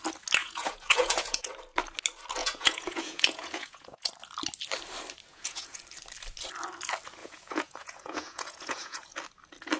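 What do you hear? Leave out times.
Close-miked eating sounds of a person chewing grilled webfoot octopus (jukkumi) coated in spicy sauce: a steady run of small quick mouth clicks and smacks.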